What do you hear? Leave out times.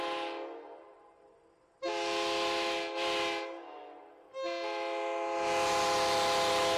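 Nathan Airchime K3L Canadian-tuned three-chime train horn mounted on a car, sounding a series of short and long blasts as the car approaches and passes. The chord drops in pitch as the car goes by, and the later blasts fade as it moves away.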